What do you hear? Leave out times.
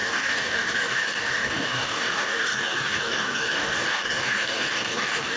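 Small horizontal steam engine running, with a steady hiss of escaping steam.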